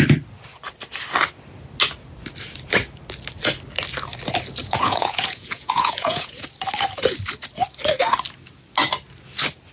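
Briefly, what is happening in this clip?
Glossy slime being squeezed, stretched and pressed by hand: irregular sticky clicks, pops and crackles.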